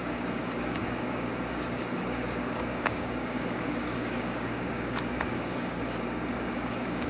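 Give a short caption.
Wooden pencil scratching across paper in short, intermittent strokes over a steady background hiss, with a few small clicks.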